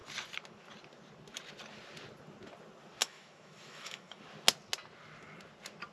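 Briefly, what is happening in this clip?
Wood fire crackling: sharp, irregular pops and clicks over a faint hiss, a handful of pops much louder than the rest.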